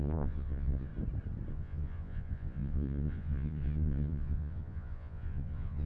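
A dense chorus of many birds calling at once, short overlapping calls, with one louder call under half a second in, over a steady low rumble.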